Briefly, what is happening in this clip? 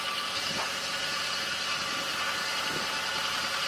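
Engine powering a large circular sawmill runs steadily.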